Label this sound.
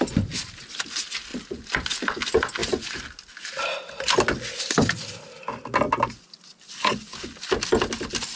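hand tool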